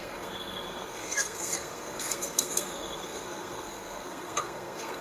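Wire spider strainer clinking against the kadai and plate as fried peanuts are scooped out and tipped onto the plate: a few light metallic clinks and taps, bunched around the middle, over a low steady hiss.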